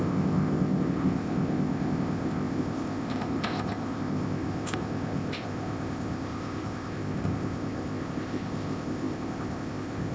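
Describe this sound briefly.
Steady mechanical hum, like a fan or small motor running.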